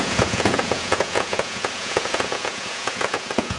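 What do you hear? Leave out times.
Aerial fireworks going off in rapid succession, a dense run of bangs and sharp pops from bursting shells.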